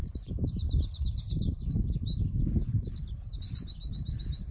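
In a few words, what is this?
bird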